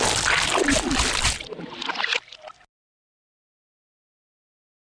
Disgusting Gush
A freaky gush effect with reversed water samples. Mainly a test sample.
Note: has markers that say barnacle vomit - not its intention (but can be used as that if you want), as I was sound modding Half Life's barnacle with this sound.
plop, inhuman, bloody, splat, gore, weird, gusher, wet, gushing, soggy